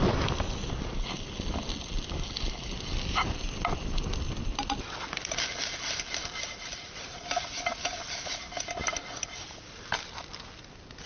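Camp cooking sounds: a few sharp clicks and knocks of cookware being handled, with crinkling and a faint hiss through the middle.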